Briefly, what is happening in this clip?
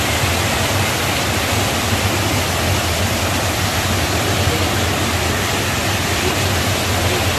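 Mountain stream rushing over boulders and down small cascades, a steady unbroken rush of water.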